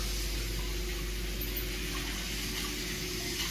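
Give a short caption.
Rail King battery toy train running on its plastic track, its small electric motor whirring steadily on a single 3.7-volt lithium cell.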